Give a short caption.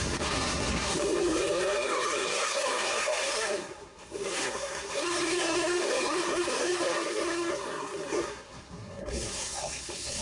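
Coal-fired steam train running with a low, even rumble.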